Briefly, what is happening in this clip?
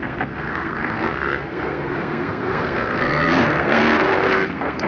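Motocross motorcycle engine heard through the bike's onboard camera, racing on a dirt track. It revs up and drops back several times as the rider accelerates, shifts and backs off for corners, over a constant rush of noise.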